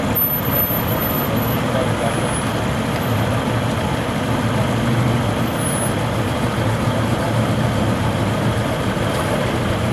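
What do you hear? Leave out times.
Cars and pickup trucks rolling slowly past in a queue: a steady mix of engine hum and tyre noise, with no single event standing out.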